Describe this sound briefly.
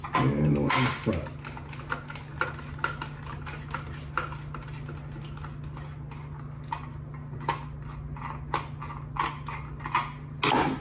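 Small screwdriver backing a screw out of the plastic chassis of a Kenner Ecto-1 toy car: a string of small, irregular clicks and ticks from the screw threads and the plastic being handled.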